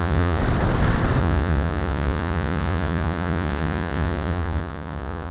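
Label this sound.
model airplane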